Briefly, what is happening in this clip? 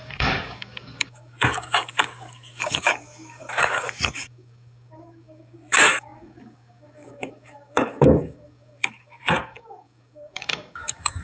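Irregular sharp clicks and knocks of a PCP air rifle being handled and its parts worked on a cloth-covered table.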